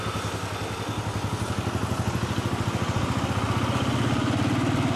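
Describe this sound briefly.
Motorbike engine running at low speed along a street, a steady fast pulsing putter that grows a little louder over the ride.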